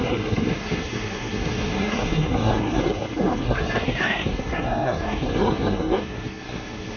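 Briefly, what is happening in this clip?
A motorcycle riding along with a steady engine drone under heavy wind buffeting on the microphone, and young riders' voices shouting and whooping on and off. There is a single sharp knock late on.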